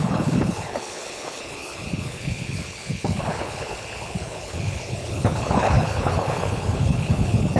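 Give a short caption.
Aerosol spray-paint can hissing as white paint is sprayed over the birdshot marks on a target, with some handling noise alongside.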